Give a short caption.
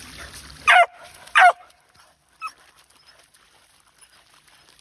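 A cattle dog giving short, high-pitched whining yelps, a dozen or so scattered irregularly and loudest in close pairs, while it paws at a muddy stream of running water.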